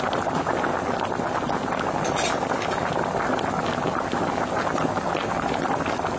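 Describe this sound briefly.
Oil sizzling and bubbling steadily in a frying pan, a constant dense crackle.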